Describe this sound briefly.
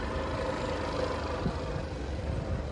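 A motor vehicle's engine running steadily.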